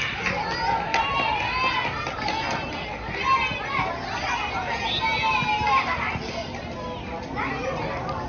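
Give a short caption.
Children's voices shouting and calling out, several at once, on an open football pitch.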